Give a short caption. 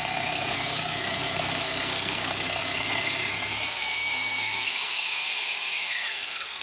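Electric hand drill driving a homemade reciprocating-saw attachment, its blade sawing back and forth through a wooden strip.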